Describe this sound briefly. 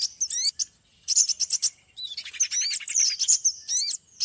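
Bird-lure recording of olive-backed sunbirds giving agitated alarm chirps mixed with a female common iora calling. Fast, sharp, high chirps run throughout.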